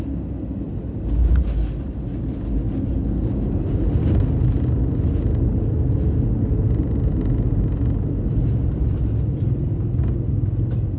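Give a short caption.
Airbus A320 landing rollout heard inside the cabin.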